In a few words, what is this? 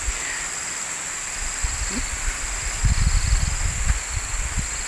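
insects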